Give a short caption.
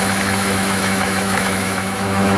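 Electric mixer grinder (mixie) motor running at speed, grinding dry ginger, cardamom, coriander and dried herb powders into a tea powder.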